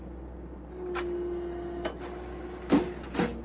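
Skid-steer-mounted Blue Diamond hydraulic post driver hammering a wooden post: a few sharp strikes roughly half a second to a second apart. Under them are the skid steer's steady engine hum and a steady hydraulic whine that comes in about half a second in.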